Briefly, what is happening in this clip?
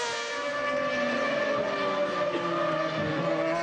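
Super TC2000 touring car engines working through a corner, the engine note repeatedly dropping as the cars slow and climbing again as they accelerate away.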